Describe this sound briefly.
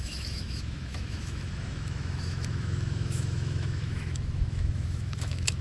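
Wind rumbling on the microphone, with a few small clicks from handling the phone and rod.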